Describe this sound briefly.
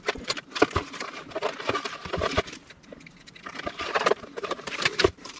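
Irregular rustling, crinkling and many small clicks of close-up handling work, with no motor running.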